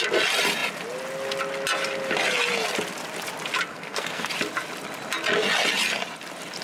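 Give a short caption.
A long metal ladle stirring chopped goat head meat in a large metal pot, in three wet, scraping strokes.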